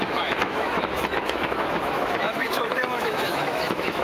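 New Year fireworks going off continuously: a dense run of crackles and bangs, with people's voices talking over them.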